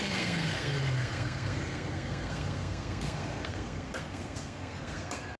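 Wet-and-dry vacuum cleaner's electric motor whining down: just after the start, both a high whine and a lower hum fall steadily in pitch over about two seconds as the motor slows. A few sharp handling clicks follow near the end.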